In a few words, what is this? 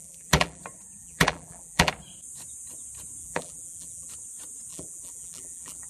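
rooster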